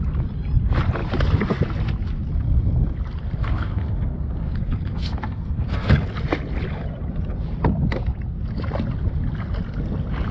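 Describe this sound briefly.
Wind buffeting the microphone and choppy water slapping against a plastic sit-on-top kayak's hull, with a handful of sharp knocks scattered through.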